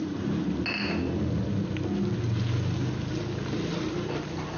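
Wooden spoon stirring and scraping thick frying spice paste in an aluminium pot, with a low rough rumble underneath and a short ringing clink about a second in.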